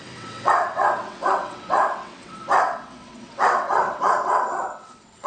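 A dog barking repeatedly, about ten barks in irregular runs, worked up by a garbage truck outside.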